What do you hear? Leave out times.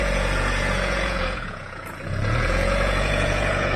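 Kia Sorento SUV's engine revving under load as it climbs a loose dirt slope, swelling and easing off in several surges.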